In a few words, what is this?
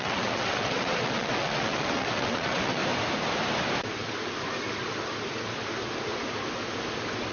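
waterfall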